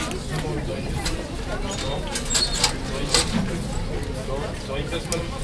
Paris, Chatelet - Les Halles, RER station, Ticket vending machine, crowd
Paris, France, 28 January